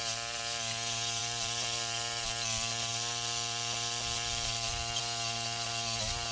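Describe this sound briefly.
Gilson garden tractor's 16 hp Briggs & Stratton engine running steadily under governor while the tractor pushes hard-packed dirt with its front blade, an even mechanical drone that barely changes pitch.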